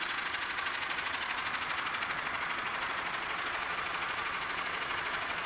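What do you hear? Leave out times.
Engine running steadily at an even speed, a rapid, even clatter that neither rises nor falls.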